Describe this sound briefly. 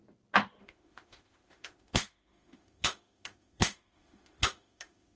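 Gedore Dremometer Type D torque wrench tripping again and again on a bolt: six sharp metallic clicks, each with a brief ring.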